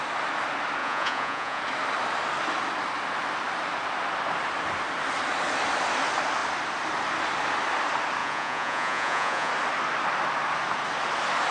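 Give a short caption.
Steady road traffic noise, with a low engine hum of passing vehicles that swells and fades a few times.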